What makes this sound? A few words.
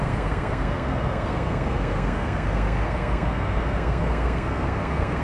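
traffic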